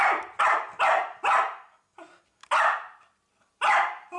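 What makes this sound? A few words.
dog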